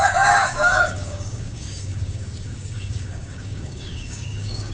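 A rooster crowing once, a wavering call lasting about a second at the start, followed by quiet steady outdoor background.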